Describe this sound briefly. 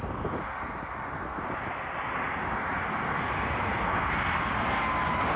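Airbus A330 jet airliner on final approach passing low overhead.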